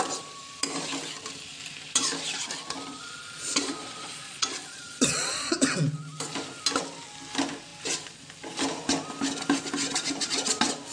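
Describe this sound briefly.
A metal spatula scraping and clicking against a non-stick frying pan as boiled macaroni is stirred through a tomato-ketchup masala, over a steady sizzle of frying. There are many quick strokes, each one a short scrape or tap against the pan.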